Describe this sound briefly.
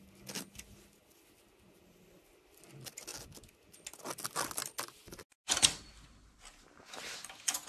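Knitting machine's metal latch needles and needle bed clicking and clattering as they are handled and pushed by hand with a needle pusher.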